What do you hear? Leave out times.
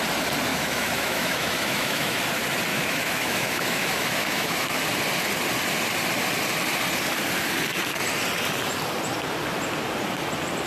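Small forest creek running over rocks beside the trail, a steady rushing.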